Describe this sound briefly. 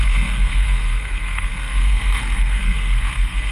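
Electric motor and propeller of a Dynam Hawk Sky RC plane running at a steady high whine.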